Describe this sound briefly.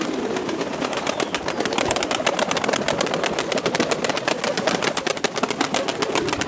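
Domestic pigeons cooing: a run of repeated low, rising-and-falling coos, with faint high chirps above them.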